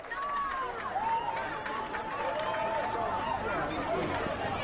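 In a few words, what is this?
crowd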